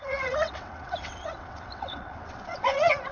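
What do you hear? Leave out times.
Shiba Inu dog whining and yipping in annoyed protest.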